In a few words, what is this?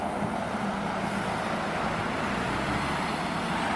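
fire engine siren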